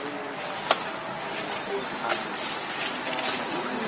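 Insects droning steadily at one high pitch, with a sharp click about a second in.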